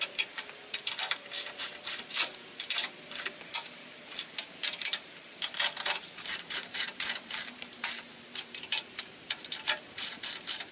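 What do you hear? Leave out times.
Socket ratchet wrench clicking in quick runs, again and again, as bolts on an aluminium rack tray are turned.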